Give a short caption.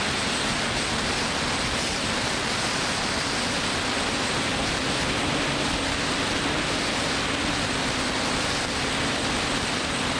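The six electric motors and propellers of a DJI Flamewheel F550 hexacopter in flight, heard from its onboard GoPro as a loud, steady buzz and rush of air.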